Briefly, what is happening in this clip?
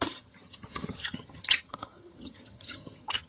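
Eating sounds of snail curry and rice eaten by hand: about a dozen irregular sharp, wet clicks and smacks of chewing.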